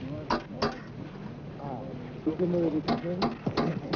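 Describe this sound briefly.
Indistinct voices with a scattered series of sharp clicks and knocks.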